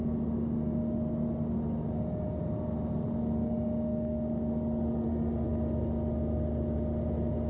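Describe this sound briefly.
Doosan DX140 excavator running steadily, its engine holding an even pitch with a constant hum.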